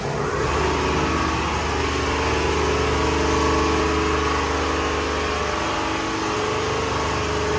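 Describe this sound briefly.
Air compressor starting suddenly and running steadily, a motor hum with a hiss of air over it, supplying a gravity-feed spray gun that is painting a brake caliper.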